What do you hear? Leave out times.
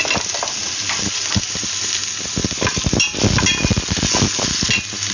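Chopped onion tipped from a plastic cutting board into hot olive oil and garlic in a stainless steel pressure cooker, sizzling, while a wooden spatula stirs and scrapes the bottom of the pot in many quick irregular strokes.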